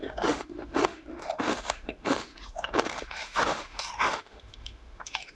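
Close-miked chewing of a green-powder-coated cake, mouthful after mouthful at about two chews a second, easing off near the end.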